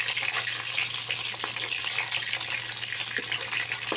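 Rohu fish steaks sizzling in hot mustard oil in a kadhai: a steady frying hiss, with a few light clicks as a metal spatula turns the pieces.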